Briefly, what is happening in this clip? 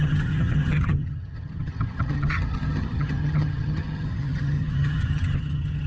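A motor vehicle's engine runs steadily with a low rumble.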